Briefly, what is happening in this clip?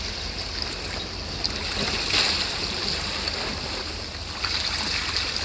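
Sea waves washing against a rocky shore.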